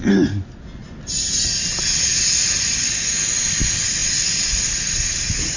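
Steady hiss of refrigerant gas escaping at a gauge hose or valve, starting suddenly a little over a second in.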